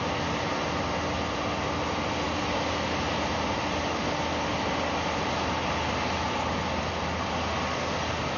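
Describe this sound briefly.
New Holland TX36 combine harvester running steadily under load while cutting and threshing wheat. Its engine and threshing machinery make a constant, dense mechanical drone with a few faint steady whines through it.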